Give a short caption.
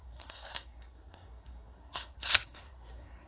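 Scissors snipping and plastic shrink-wrap crinkling as the cellophane on a small cardboard box is cut and picked open. A scatter of sharp clicks.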